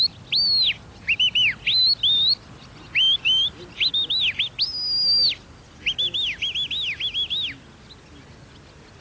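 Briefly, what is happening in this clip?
Sheepdog handler's whistle commands to a working Border Collie.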